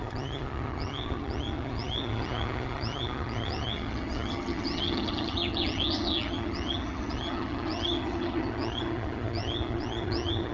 Buchet, Deutschland - Vogelwettschreien / Birds battle
Zwei Vögel schreien um die Wette, auf der westlich gelegenen Straße fährt ein Bus, ein Flugzeug fliegt über das Gebiet.
Two birds crying for the bet, a bus drives on the westerly street, a plane flies over the area.
Germany, Germany